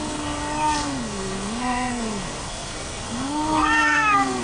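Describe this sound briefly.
Tomcats yowling at each other in a territorial standoff.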